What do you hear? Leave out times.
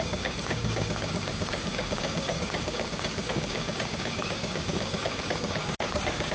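Stuart Victoria single-cylinder model mill steam engine running under steam, with a fast, steady mechanical ticking and clatter from its moving parts.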